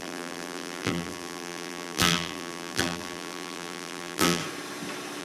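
About six heavy hammer blows, roughly one a second and unevenly spaced, as the bead of a large tractor tire is worked onto its steel rim with bars and a sledgehammer. A steady hum runs underneath.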